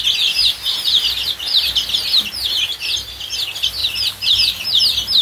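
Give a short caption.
A flock of young chicken chicks peeping without pause, many short high-pitched cheeps overlapping.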